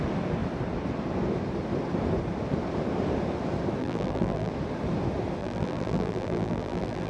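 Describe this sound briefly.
Road noise from a car driving along: a steady rush of tyre and wind noise with no break.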